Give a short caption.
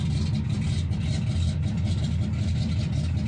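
Ford F-150's cammed 351 V8 idling steadily through a new 2.5-inch exhaust with an X-pipe and a Cherry Bomb Extreme muffler.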